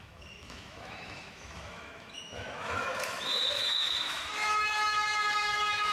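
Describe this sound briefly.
Handball bouncing and shoes squeaking on a sports-hall floor.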